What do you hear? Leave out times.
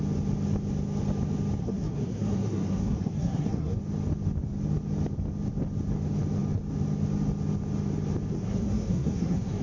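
Tow boat's engine droning steadily at speed while pulling a water skier, with the rush of water and wind past the boat.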